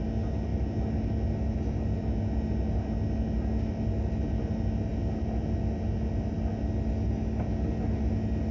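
Boat engine running steadily: a continuous low rumble with a constant humming tone over it.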